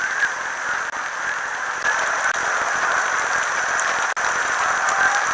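Steady faint hiss with no distinct calls, cut off for a split second near the start.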